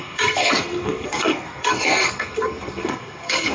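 A spoon stirring diced papaya and potato in an aluminium pressure cooker pot: irregular scrapes, with a handful of sharp clinks as the spoon knocks against the pot's side.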